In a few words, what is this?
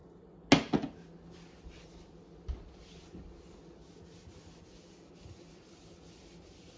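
cloth rubbing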